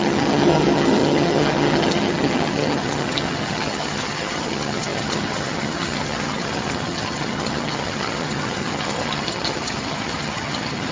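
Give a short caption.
Steady heavy rain during a thunderstorm.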